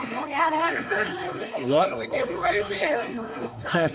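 Only speech: people chatting casually in conversation.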